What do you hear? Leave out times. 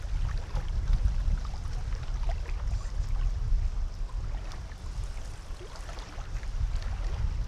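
Lake water lapping at the shore, with scattered small splashes and an uneven low rumble underneath.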